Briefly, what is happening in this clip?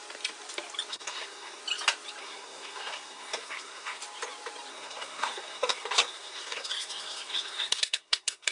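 Thick wooden boards being handled on a workbench.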